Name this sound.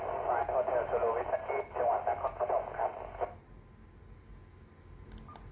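radio transceiver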